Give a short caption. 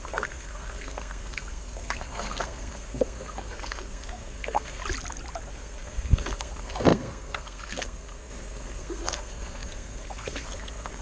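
Kayak paddling: the paddle blades dipping and splashing into the water at an irregular pace.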